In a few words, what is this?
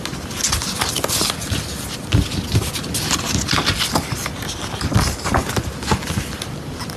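packaging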